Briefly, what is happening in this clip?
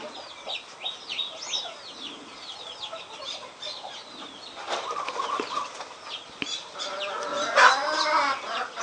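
Chickens clucking in the background.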